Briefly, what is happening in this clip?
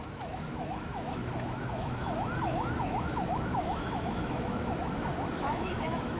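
A siren sweeping quickly up and down in a repeating yelp over a steady high buzz and low street hum.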